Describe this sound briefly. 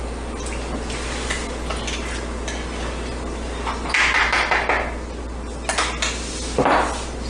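Metal spoon scraping and clinking inside a glass jar of cheese dip as it scoops, in a few short bursts of quick clicks and scrapes.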